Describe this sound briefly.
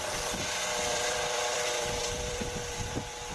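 Helicopter lifting off and climbing away overhead.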